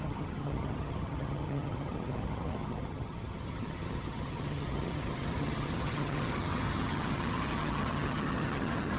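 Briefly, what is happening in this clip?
Street traffic.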